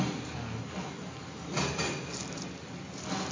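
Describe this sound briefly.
Potting soil being worked by hand into a plastic plant pot around the roots, with three short scraping bursts as it is pressed and shifted.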